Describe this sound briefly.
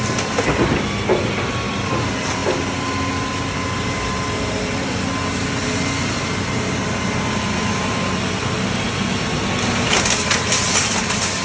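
Hitachi excavator's diesel engine running steadily with a thin whine, while its arm tears into a house.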